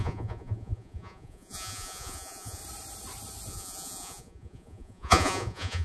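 Sesame seeds poured from a steel measuring cup into a saucepan, a steady rush of grains lasting about two and a half seconds. Before it, the cup scrapes through the seeds on a metal tray. Near the end the cup knocks twice on the metal tray.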